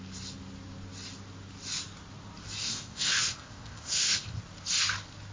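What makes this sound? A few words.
broom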